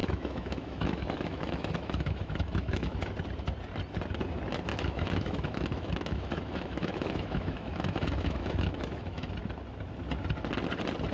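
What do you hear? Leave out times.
Large fireworks display: a dense, unbroken barrage of booming and crackling shell bursts.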